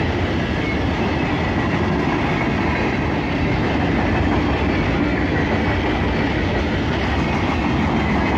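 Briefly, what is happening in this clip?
Mixed freight train cars (tank cars, lumber flatcars, boxcars) rolling past close by: a steady rumble and clickety-clack of steel wheels over rail joints.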